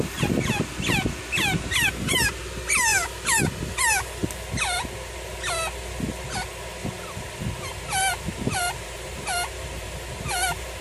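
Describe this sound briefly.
Baby chinchillas calling with a long series of short, high squeaks, each sliding down steeply in pitch, repeated irregularly.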